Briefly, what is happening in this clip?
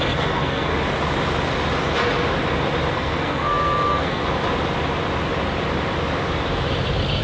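Heavy machinery's diesel engine running steadily with an even low throb.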